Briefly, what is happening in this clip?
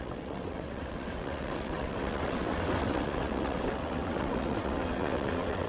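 Mixed freight train cars rolling past close by: steel wheels running over the rails in a steady noise that goes on without letup.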